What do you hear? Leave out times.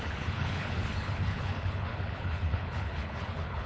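Freight train of open sand hopper cars rolling past, wheels rumbling steadily on the rails.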